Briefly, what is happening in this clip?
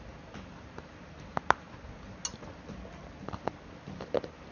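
Close-miked eating.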